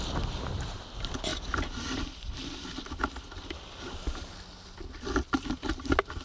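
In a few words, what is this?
parachute landing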